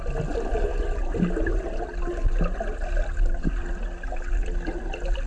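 Water rushing and gurgling over a submerged camera's microphone: a loud, steady low rumble with short gurgles about once a second, as a freediver swims underwater.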